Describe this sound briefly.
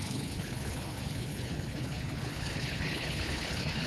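Outdoor traffic noise.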